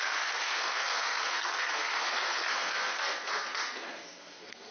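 Audience applauding, a sustained clapping that dies away about four seconds in.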